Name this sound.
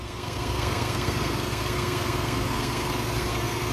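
engine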